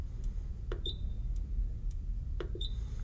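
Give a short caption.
The roller dial of a Rain Master Eagle Plus irrigation controller being turned and pressed while the date is set: scattered light clicks.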